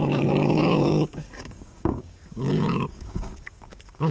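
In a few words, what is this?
dog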